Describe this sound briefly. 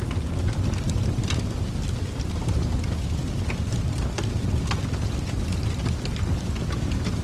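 Fireplace fire burning: a steady low rumble with frequent small, sharp crackles and pops scattered irregularly throughout.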